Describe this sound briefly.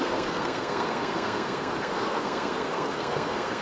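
Steady rush of turbulent water churning through a canal's gates.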